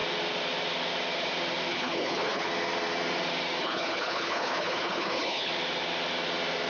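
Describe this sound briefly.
Steady drone of a 1978 Cessna 172N's four-cylinder Lycoming engine and propeller in level flight, heard through the pilot's headset intercom.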